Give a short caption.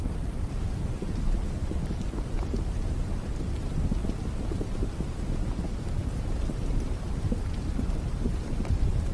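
Wind in a snowstorm buffeting the microphone: a steady, loud low rumble with a fainter hiss above it.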